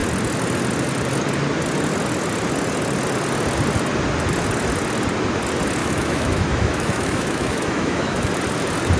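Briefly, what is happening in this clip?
Steady broad rushing noise.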